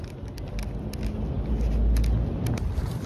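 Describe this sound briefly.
Outdoor street ambience while walking.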